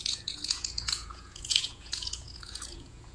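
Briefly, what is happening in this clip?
Close-up mouth sounds of a person eating balut, a boiled fertilized duck egg: irregular wet chewing, smacking and slurping, with small crackles of eggshell as pieces are picked off.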